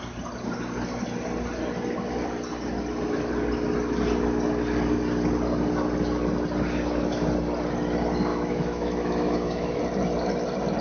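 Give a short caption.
Aquarium pump humming steadily, with water bubbling and running.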